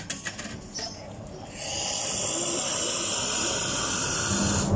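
A few light clinks of glassware, then the espresso machine's steam wand opened, releasing steam with a loud, steady hiss for about three seconds before it is shut off suddenly.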